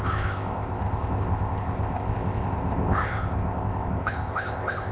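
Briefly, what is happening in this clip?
Crows cawing off in the background: three caws, a single one.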